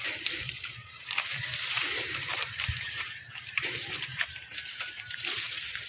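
Grass and rice stalks rustling and crackling against someone walking along a narrow paddy dike path, with footsteps and a low rumble of handling or wind on the microphone.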